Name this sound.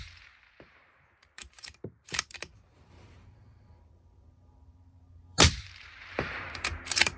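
rifle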